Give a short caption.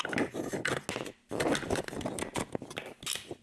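Small-parts assembly handling.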